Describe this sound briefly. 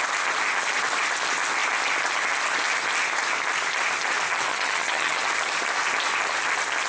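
Audience applauding steadily just after a concert band piece ends.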